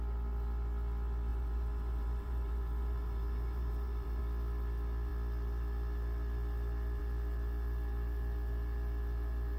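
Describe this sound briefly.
Compressor of a Goldstar 5,050 BTU window air conditioner running with the fan switched off.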